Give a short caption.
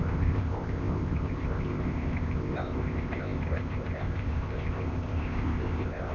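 Engine of a wooden cabin cruiser running steadily under way, a low droning hum.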